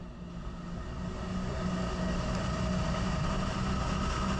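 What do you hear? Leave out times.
Jet ski engine running steadily at speed, over a rush of wind and water.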